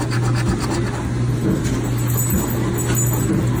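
A coin scratching the coating off a paper scratch-off lottery ticket in repeated short strokes, over a steady low hum.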